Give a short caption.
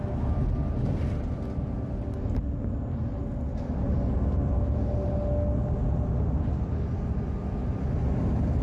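Cabin noise inside a NefAZ 5299 city bus cruising at steady speed: a low engine and road rumble with a few steady tones above it and occasional faint rattles.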